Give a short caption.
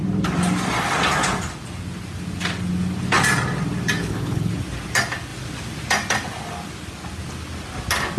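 A wheelchair-ramp storage box mounted on a van's rear door being handled and its lid opened and shut: scraping and rattling.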